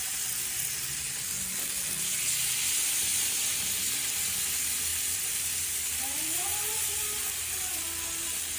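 Chicken pieces sizzling steadily on the hot cast-iron grate of a Weber Q gas grill as they are brushed with basting sauce.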